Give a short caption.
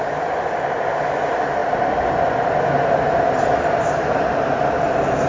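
Foshan Metro Line 3 train pulling into an underground station.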